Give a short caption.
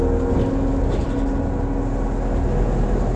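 Ikarus 412GT trolleybus under way.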